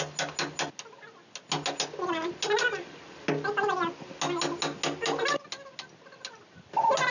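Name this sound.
hammer and chisel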